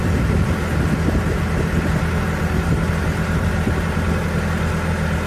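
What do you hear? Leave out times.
Caterpillar 420D backhoe loader's four-cylinder diesel engine running at a steady speed as the machine drives along, heard from the operator's seat.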